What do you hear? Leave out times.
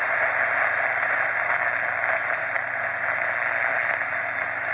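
ARC-5 command set receiver's speaker hissing with band noise as the set is tuned across its 1.5–3 Mc range.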